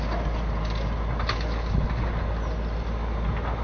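JCB 3DX backhoe loader's diesel engine running steadily while it works, with a single sharp thump about two seconds in.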